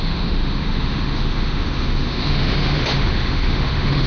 Changbin Township, Taiwan - In the convenience store door
In the convenience store door
Changbin Township, 花東海岸公路2號, September 2014